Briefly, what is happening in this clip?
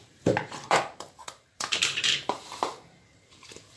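A stainless-steel mixer-grinder jar and its lid clinking and knocking as they are handled, in a string of separate sharp knocks with short gaps between them.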